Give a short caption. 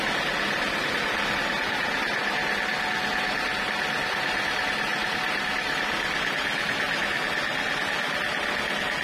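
Sawmill machinery running steadily while sawing a teak log: a constant mechanical noise with a high whine.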